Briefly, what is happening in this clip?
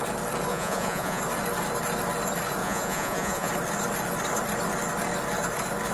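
Vertical milling machine running steadily with a boring head in the spindle, boring out the valve bore of a bronze water-pump body casting. It is an even whir that does not change.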